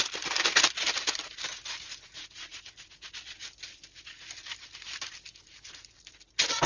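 A blade sawing through a cooled cocoa sponge cake base to split it horizontally in half: a dry, crumbly rasping, strongest in the first second or so and then fainter. A short, louder burst of sound comes near the end.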